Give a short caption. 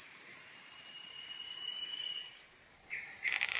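Steady high-pitched drone of forest insects, with a few faint short whistles.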